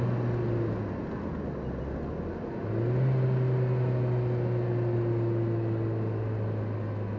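PGO Cévennes sports car's engine running on the road, heard from the driver's seat: a steady engine note that drops away about half a second in, comes back about two and a half seconds in and pulls on steadily, sinking slowly in pitch before cutting off just before the end.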